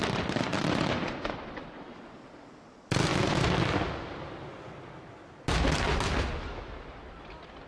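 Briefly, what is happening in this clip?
Aerial fireworks display.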